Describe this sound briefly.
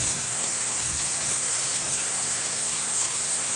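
Steady hard rain falling on trees and ground, an even hiss.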